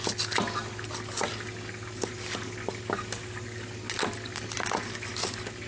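Two cleavers chopping chilies on a wooden chopping block: irregular sharp knocks of the blades striking the wood, about two or three a second, some louder than others, over a faint steady hum.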